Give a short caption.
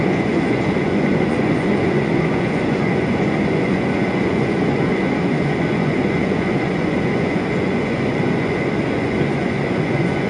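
Steady cabin noise inside a Ryanair Boeing 737-800 in flight: the even roar of rushing air and its CFM56 jet engines, with a steady high tone running through it.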